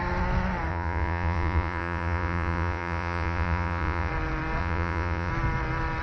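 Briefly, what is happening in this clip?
RC race car's motor running at a steady high pitch.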